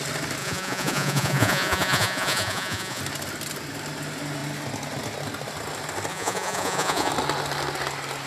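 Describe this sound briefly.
Model railway trains running round a layout, model class 67 diesel locomotives hauling coaches.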